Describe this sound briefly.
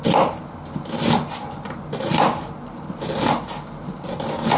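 Kitchen knife slicing a peeled onion on a cutting board.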